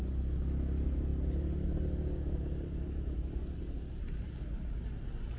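A motor vehicle's engine running close by on the street, with a low rumble that is loudest in the first few seconds and then eases off as it passes.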